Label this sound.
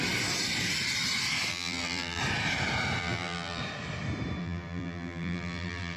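model jet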